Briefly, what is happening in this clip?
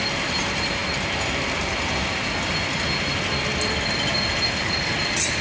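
Electric-motor-driven multi-roller sheet leveling machine running steadily while a stainless steel sheet is fed through its rollers.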